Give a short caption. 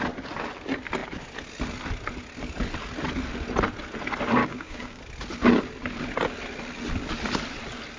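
Mountain bike being ridden over rough trail.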